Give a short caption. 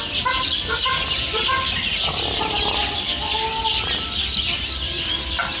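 Birds calling in an aviary.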